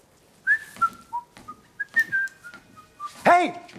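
A person whistling a short tune of quick, separate notes that step down in pitch and then climb and fall again. A brief voiced sound follows near the end.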